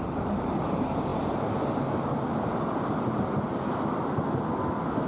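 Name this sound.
road traffic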